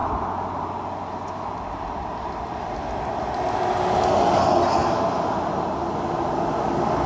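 Road traffic: vehicles passing one after another, the tyre and road noise swelling and fading. A deeper engine rumble comes in near the end.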